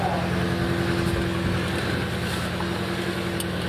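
Subaru Legacy's twin-turbo flat-four engine idling steadily, heard from inside the cabin, with an even low pulsing and a faint steady hum.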